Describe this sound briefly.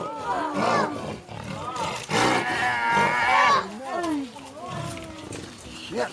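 Spotted big-cat cubs growling in a run of short calls that rise and fall in pitch.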